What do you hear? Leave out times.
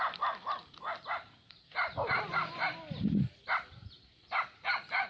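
A dog barking repeatedly in quick runs of short, sharp barks, with a couple of longer sliding calls mixed in.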